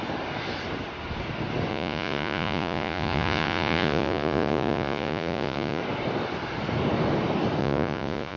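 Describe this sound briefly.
Airbus A320neo jet engines running as the airliner taxis and lines up on the runway: a steady jet rumble and hiss.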